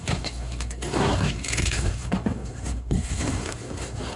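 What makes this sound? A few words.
plastic packaging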